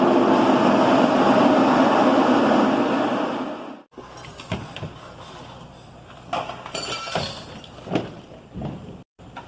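A loud, steady mechanical drone with a low hum, like a fan or blower running, cuts off suddenly about three and a half seconds in. After it, much quieter scattered clinks and knocks.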